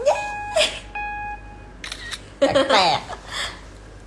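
A party horn blown in two short, steady, single-pitched toots, the second a little longer, among cheering and chatter.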